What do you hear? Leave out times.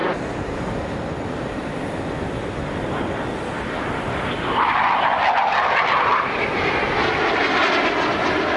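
BAE Hawk jet trainers' Adour turbofan engines as the aircraft fly past in formation.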